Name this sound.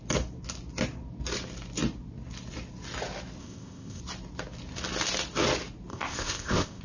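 slime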